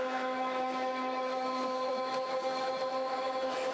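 Call to prayer (adhan): a man's voice holding one long, steady sung note, which ends near the end.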